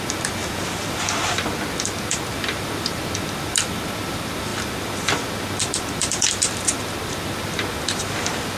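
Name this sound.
camera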